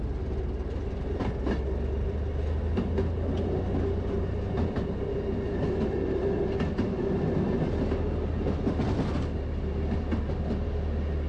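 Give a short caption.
Rail motorcar rolling along the track: a steady low engine drone with a held tone.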